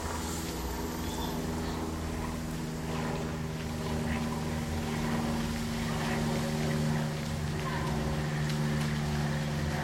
berlin wall of sound-outside zirkus kabuwazi. j.dickens 020909
Berlin, Germany